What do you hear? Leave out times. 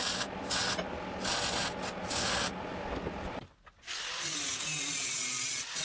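MIG welder laying a string of short tack welds, each a brief crackling burst, with pauses between them, over a steady hum.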